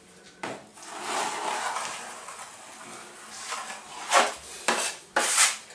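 A wide-bladed drywall caulker spreading joint compound over a ceiling crack: a long scraping rub, then a few short, sharp scrapes and knocks of the blade near the end.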